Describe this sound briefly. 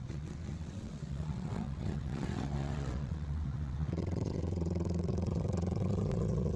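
ATV engines revving under load as the machines climb a steep, muddy bank.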